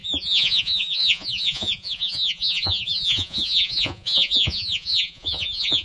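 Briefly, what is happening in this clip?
A crowd of baby chicks peeping without pause, many high, quick chirps overlapping.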